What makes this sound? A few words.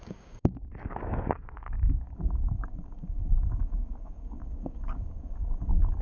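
underwater audio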